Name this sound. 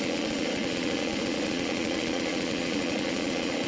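chainsaw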